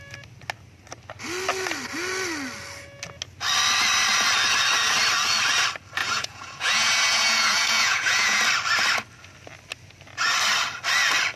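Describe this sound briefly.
Electric motors of a Huina radio-controlled toy excavator whining as it works its boom, arm and bucket, the pitch dipping and rising as each movement starts and stops.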